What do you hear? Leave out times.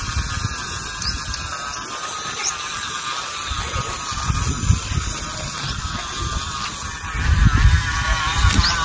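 Small electric DC motor of a homemade toy tractor whining steadily while it pulls a trolley heavily loaded with sticks, its pitch wavering slightly under the load.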